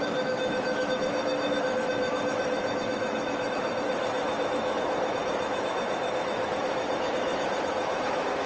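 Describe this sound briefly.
East Rail Line electric train at the platform, with a steady hum throughout.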